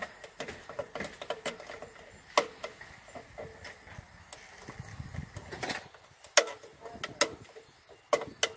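Irregular sharp clicks and knocks of a plastic fuel pump and fuel-level sender assembly being fitted back together by hand, its parts pressed and snapped into place. The loudest click comes near the end.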